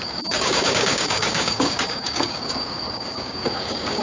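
Water splashing in a bucket as a racing pigeon is held and soaked in a force bath: a busy burst of splashes from about half a second to one and a half seconds in, then a few single small splashes and drips.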